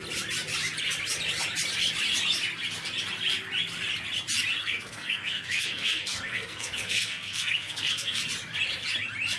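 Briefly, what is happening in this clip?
A flock of budgerigars chattering continuously, a dense mix of warbling and many sharp, overlapping chirps.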